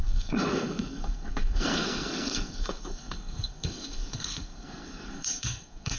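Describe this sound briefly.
A run of about a dozen sharp metallic knocks and clicks in quick groups, from hand work on a CV axle and its boot clamp, after a stretch of scraping and rustling.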